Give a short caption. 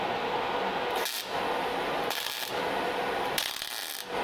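Short, irregular bursts of MIG welding crackle as a sheet-steel floor panel is tack-welded in place, with sharp clicks and knocks between them over a steady hum.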